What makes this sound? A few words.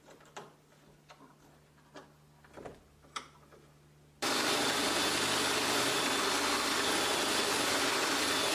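power drill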